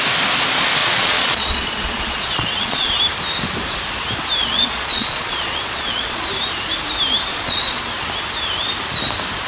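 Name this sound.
waterfall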